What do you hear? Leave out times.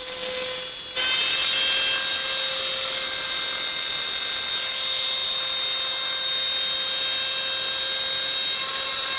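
INGCO router, mounted as a CNC spindle, running at high speed with its small bit cutting 4 mm Alucobond aluminium composite panel: a steady high whine with cutting noise, its pitch shifting slightly a few times as the load changes.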